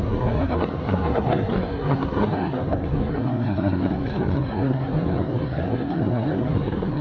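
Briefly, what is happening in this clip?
Wind rushing over a bike-mounted camera's microphone with the hum of road-bike tyres rolling on tarmac, as the rider coasts and slows.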